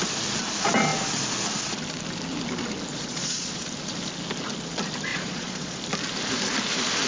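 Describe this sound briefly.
Ramly burger patties and eggs sizzling in oil on a flat-top griddle, a loud steady frying hiss with occasional sharp clicks.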